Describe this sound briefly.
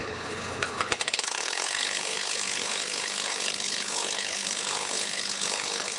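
Mechammer MarkII electric planishing hammer speeding up with a rising whine.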